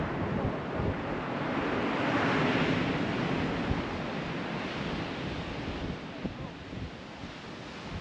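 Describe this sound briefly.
Heavy surf in a gale.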